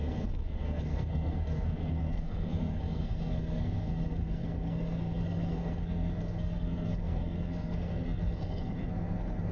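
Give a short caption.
Steady drone of a car's engine and tyres heard from inside the cabin at highway cruising speed, with a low, even hum.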